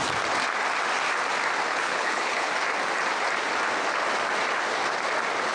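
Audience applauding steadily, a dense, even patter of many hands clapping at the end of a speech.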